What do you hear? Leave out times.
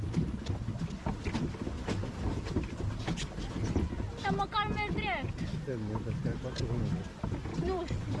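Swan pedal boat under way: a continuous low churning rumble from the paddle wheel and water, with irregular wind buffeting on the microphone.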